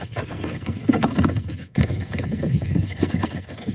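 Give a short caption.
Microfibre towel wiping and rubbing the steering wheel and plastic dashboard: faint, irregular scuffing strokes with short pauses and a few louder bumps.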